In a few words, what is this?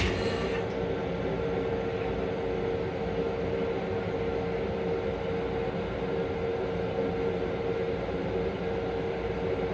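train toilet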